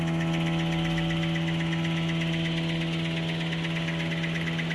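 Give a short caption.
Automatic four-lane facial tissue making machine running: a steady hum with a rapid, even mechanical clatter.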